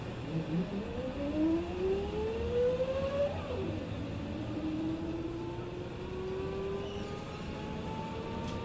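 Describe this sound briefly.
Ikarus 280 bus with a Rába D10 diesel engine and ZF 4HP 500 automatic gearbox pulling away and accelerating through the gears.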